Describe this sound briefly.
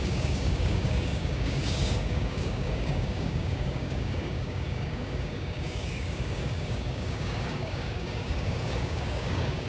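Freight train of autorack cars rolling steadily past, with the continuous noise of steel wheels running on the rails.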